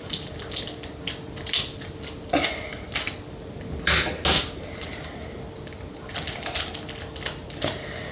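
Scattered light clicks and taps of small plastic containers being handled as glitter is added to slime, with two louder knocks close together a little after three and a half seconds in.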